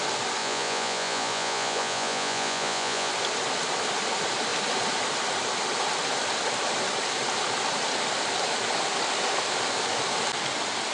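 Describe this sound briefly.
A small rocky brook rushing over stones in shallow rapids: a steady, unbroken sound of running water.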